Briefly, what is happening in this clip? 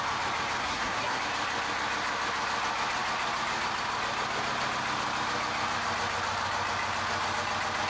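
Yamaha Roadliner S's air-cooled V-twin engine idling steadily.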